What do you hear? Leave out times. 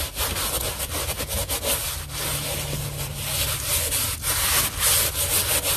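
Cloth rubbing over the dashboard of a 1949 Chevy Fleetline: a dry, scrubbing sound of quick, irregular wiping strokes.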